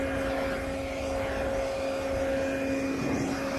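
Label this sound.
leaf blower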